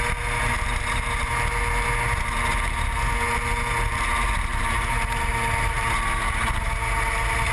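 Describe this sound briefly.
Yamaha TZ250 two-stroke racing engine of a superkart at race speed, heard on board, its pitch drifting gently up and down with throttle and revs.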